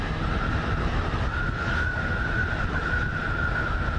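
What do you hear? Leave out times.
Honda 160 motorcycle's single-cylinder engine running steadily as it rides along a street, mixed with road and wind noise.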